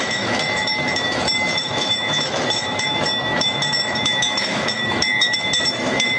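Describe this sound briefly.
Horse-drawn fire wagon rolling along a road, its wheels and body giving a steady rattle and clatter.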